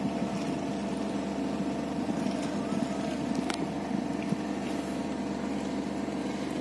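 Ship's engine running with a steady, even drone. A single sharp click sounds about three and a half seconds in.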